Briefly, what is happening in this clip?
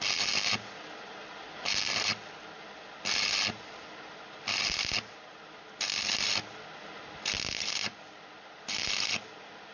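Stick (arc) welding a steel sprocket onto a steel plate: after a quick run of sharp metallic taps.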